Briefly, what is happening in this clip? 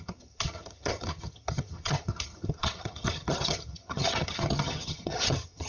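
White cardboard box being opened by hand.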